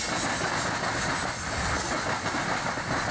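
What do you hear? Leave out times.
Freight train of covered hoppers and tank cars rolling past at close range, its steel wheels clattering steadily on the rails.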